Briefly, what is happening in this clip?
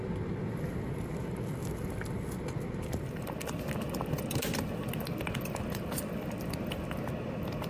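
Thick rice congee simmering in a pot: a steady low bubbling with irregular sharp pops as thick bubbles burst.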